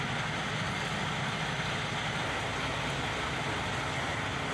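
Semi-truck diesel engine idling steadily, a low, even rumble heard from inside the parked cab.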